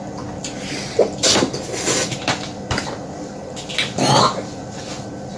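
Eating sounds at a seafood boil: a few short clicks as crab shells are picked apart, with chewing and two short breathy noises from the mouth or nose, about one and a half and four seconds in.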